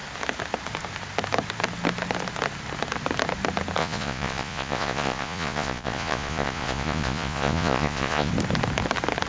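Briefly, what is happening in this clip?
Summer storm rain falling steadily, with many drops pattering on surfaces, and a low tone that shifts in pitch running underneath.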